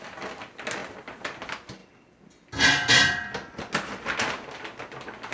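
Plastic bag crinkling as a hand takes popcorn chicken out of it, then a loud clatter with a short ringing about halfway through as the pieces drop into the air fryer's basket.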